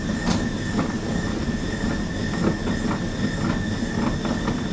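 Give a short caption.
Hose-fed gas torch burning steadily as its flame is played over a heat-shrink sleeve on a power-cable joint, a continuous rushing flame noise with a faint steady high whistle. Scattered light clicks and knocks sound over it.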